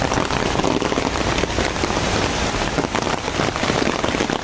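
Rain falling steadily, a dense patter of drops on wet ground, mixed with storm runoff water rushing along a concrete gutter.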